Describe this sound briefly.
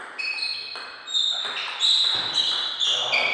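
Table tennis ball struck back and forth in rallies: quick, sharp clicks off the rackets and the table, each with a short, high ringing.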